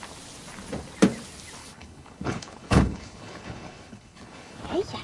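A sharp click, then a little over a second and a half later a heavier, deeper thump, over a quiet background.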